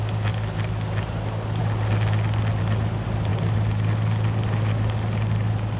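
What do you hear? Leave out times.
Outboard motor of a RIB running steadily at low speed (about 6 mph), a constant low drone, with rushing water and wind noise over it.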